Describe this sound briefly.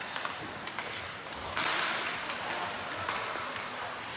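Ice hockey play in a rink: scattered sharp knocks and clacks of sticks and puck.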